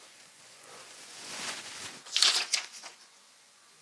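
Paper rustling and crinkling as a sheet is handled, in a short cluster of crackly bursts about two seconds in.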